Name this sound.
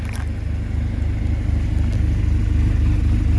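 plastic capsules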